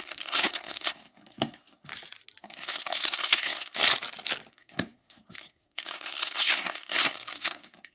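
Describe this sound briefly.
Trading card pack wrappers being torn open and crinkled by hand, in about five long bursts of crinkling with short pauses and clicks between them.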